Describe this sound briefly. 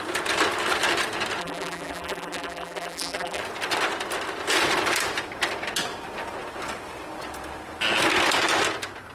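Corrugated steel roller shutter door being pulled down, its slats rattling in the guides.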